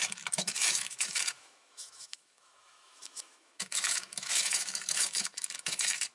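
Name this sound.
metal objects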